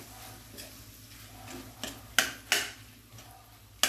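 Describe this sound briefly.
A metal spoon stirring in a stainless-steel kadai, mixing mashed boiled potatoes into the masala. It makes irregular clinks and scrapes against the pan.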